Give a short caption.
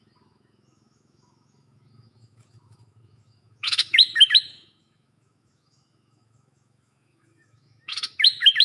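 Caged decoy bulbul singing.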